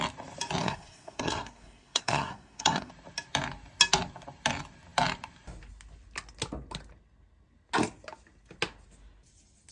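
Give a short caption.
Scattered clinks and knocks of kitchen utensils against pots.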